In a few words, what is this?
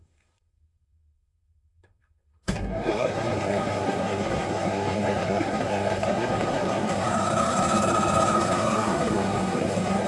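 lathe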